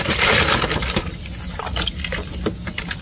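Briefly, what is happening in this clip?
Steady high-pitched insect chirring.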